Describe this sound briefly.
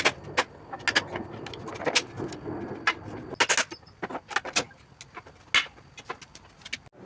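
A steel hammer striking a pry bar driven between the boards of a wooden pallet. The sharp metallic knocks come irregularly, often in quick clusters of several blows with pauses between.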